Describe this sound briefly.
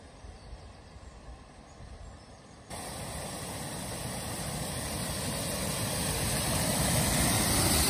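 Volkswagen Amarok pickup driving through deep floodwater, its engine running and its wheels churning up heavy spray.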